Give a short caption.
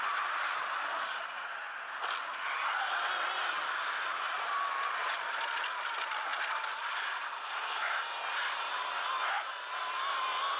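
Sur-Ron Light Bee electric dirt bike riding over a gravel trail: a faint motor whine rising and falling with the throttle over a steady rush of wind and tyre noise, with the chassis rattling and a couple of sharp knocks from bumps.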